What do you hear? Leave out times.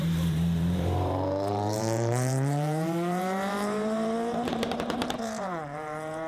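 Modified Honda Civics accelerating hard away, one after the other. Each time the engine note climbs steeply through the revs and drops at the upshift, with sharp exhaust crackles and pops around the shifts.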